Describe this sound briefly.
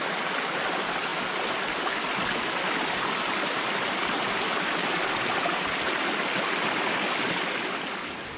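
Small creek cascading over rocks in shallow riffles.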